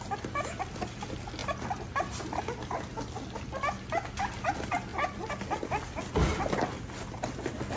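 A litter of three-week-old American Bully puppies squeaking and whimpering in many short, overlapping little cries as they crowd a tray of weaning mush. A single thump about six and a half seconds in.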